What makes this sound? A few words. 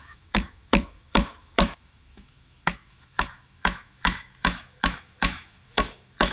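bow saw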